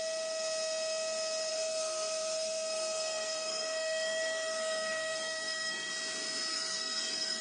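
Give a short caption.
Electric motor and propeller of a Seawind-X RC seaplane running at a steady speed in a ground run-up, a constant high-pitched whine that holds one pitch throughout.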